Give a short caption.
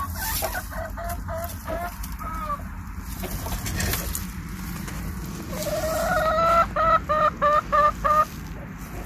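Chickens calling: a drawn-out call.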